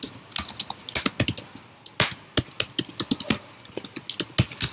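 Typing on a computer keyboard: quick, irregular keystrokes, a short pause about one and a half seconds in, then another run of keys.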